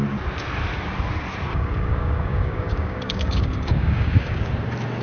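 A low, steady engine rumble with a few light clicks about three to four seconds in.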